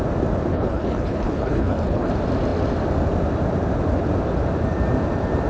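Steady low rumble of a vessel's engine, mixed with wind and water noise.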